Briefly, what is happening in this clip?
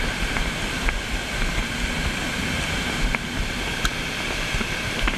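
Wind buffeting the microphone in gusts, a low rumble, over the steady wash of surf.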